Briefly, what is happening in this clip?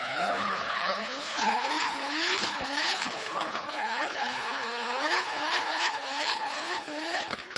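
BMW M3-bodied drift car sliding sideways.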